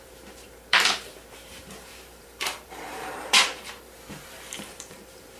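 Sharp knocks of a wooden-handled rolling pin bumping on a hard countertop as pie dough is wound onto it and lifted, two of them louder than the rest, with a brief scraping rustle between them.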